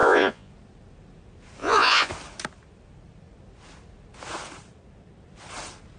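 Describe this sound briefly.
Macaw calls played by Google's 3D macaw model: a series of short, separate squawks.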